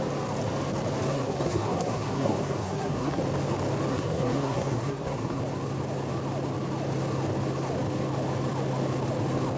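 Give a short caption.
Fire truck siren heard from inside the truck's cab. It gives a few short rising pulses, winds up to a peak.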